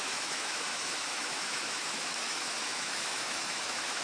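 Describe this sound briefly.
Small waterfall cascading over rock steps: a steady rush of water.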